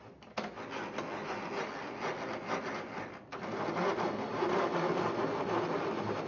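CarveWright CNC machine's carving head being cranked down by hand, its lead screw turning through a rag held on the threads: a steady rough mechanical noise that breaks off briefly about three seconds in, then goes on.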